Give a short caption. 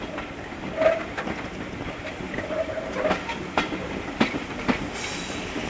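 Passenger train hauled by a Class 37 diesel locomotive pulling away and running along the line, heard from a carriage window.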